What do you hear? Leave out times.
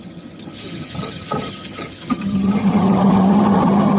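Pounded garlic and pepper sizzling in hot oil in a non-stick wok, stirred with a silicone spatula.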